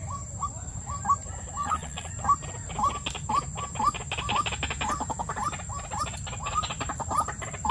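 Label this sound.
waterhen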